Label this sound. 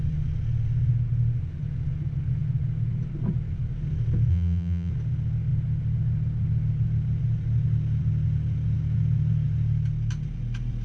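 truck engine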